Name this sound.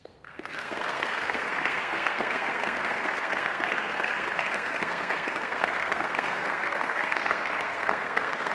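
audience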